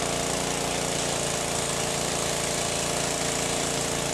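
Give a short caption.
Engine-driven water pump running steadily, pumping water out of a lake.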